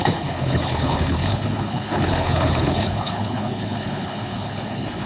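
Mahindra tractor's diesel engine running steadily while towing a loaded trailer through mud. A hissing noise comes and goes twice, and there are a couple of short clicks.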